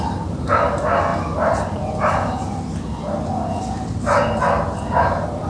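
A dog barking repeatedly, in two bouts of a few short barks each: one in the first couple of seconds and another about four to five seconds in.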